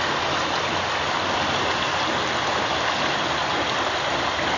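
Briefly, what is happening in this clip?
Steady rushing and burbling of a shallow river's running water.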